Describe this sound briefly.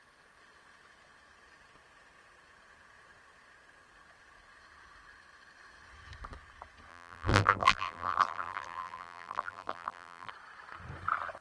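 Muffled underwater sound picked up by a camera submerged in a river: irregular sharp clicks and knocks with gurgling water.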